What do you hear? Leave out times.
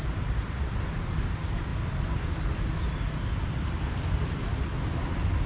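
Steady low outdoor rumble, even in level throughout.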